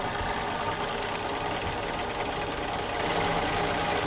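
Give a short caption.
A rebuilt 12-volt reverse-osmosis watermaker starting on its first run.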